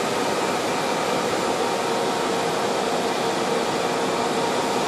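Steady rushing fan noise, with a faint steady hum underneath.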